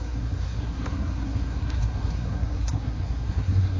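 Steady low hum that grows stronger near the end, with a few faint light clicks.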